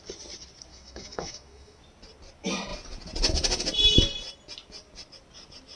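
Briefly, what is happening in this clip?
Paintbrush strokes scratching and dabbing oil paint on canvas, a faint, rapid run of short strokes.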